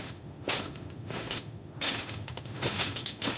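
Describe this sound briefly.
Footsteps crunching on railway ballast gravel and scattered debris, about eight uneven steps.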